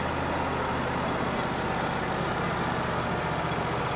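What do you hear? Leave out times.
Wood-Mizer band sawmill running steadily: its engine hums low, under a steady higher whine from the running saw.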